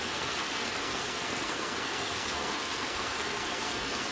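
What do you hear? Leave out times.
Heavy summer rain falling steadily, pattering on a wet stone ledge and the pavement below.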